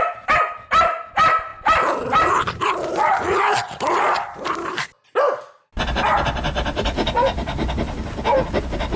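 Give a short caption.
Dogs barking loudly and repeatedly in long, dense runs of barks.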